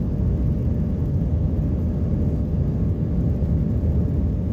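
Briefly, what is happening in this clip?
Airbus A320 cabin noise in flight shortly after takeoff: a steady, even rumble of the engines and airflow heard through the fuselage, with a few faint steady tones above it.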